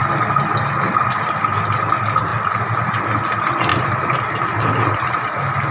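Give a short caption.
Pot of potato curry simmering on a gas stove burner: a steady hiss and bubbling, with a few faint clicks.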